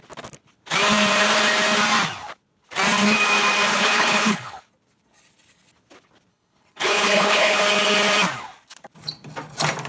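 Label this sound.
orbital sander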